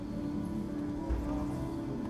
The square is surrounded by the cathedral Sv. Stosije/ Saint Anastasia, two Cafes and the Theological Seminar. Inside the Seminar someone is playing piano, noise from the cafes, groups of people crossing the square, muttered conversations.